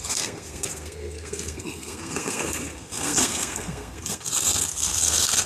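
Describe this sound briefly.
Plastic sacks and bags crinkling and rustling as they are handled and set down, in several short spells.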